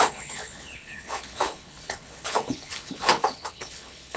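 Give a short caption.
Irregular sharp knocks and clicks, some fairly loud, with small birds chirping in short calls between them.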